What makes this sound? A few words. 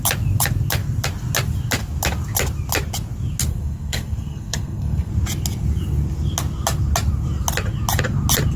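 knife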